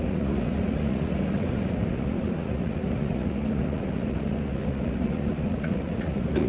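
A steady low hum under light scratching, with three short clicks near the end.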